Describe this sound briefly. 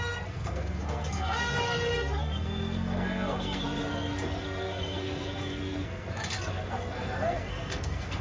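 Busy street bustle: crowd chatter with vehicle horns honking several times.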